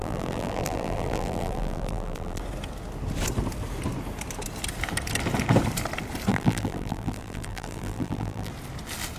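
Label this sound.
bicycle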